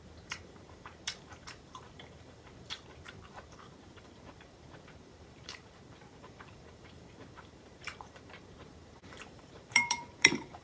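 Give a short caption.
Close-miked eating.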